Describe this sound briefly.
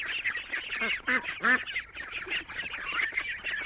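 A brood of mallard ducklings peeping nonstop, many rapid high calls overlapping.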